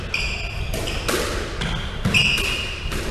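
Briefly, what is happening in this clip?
A squash rally.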